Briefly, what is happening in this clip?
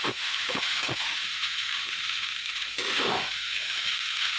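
Chow mein noodles sizzling in oil in a kadai while being stirred and tossed with a metal spatula.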